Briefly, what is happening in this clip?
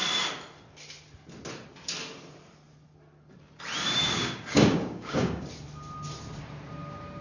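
Cordless drill-driver driving self-tapping screws into plasterboard: three short bursts of the motor spinning up to a high whine. A few sharp clicks follow the third burst.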